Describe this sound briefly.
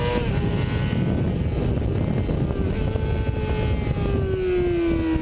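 Sport motorcycle engine ridden hard, heard from the bike itself through heavy wind rush.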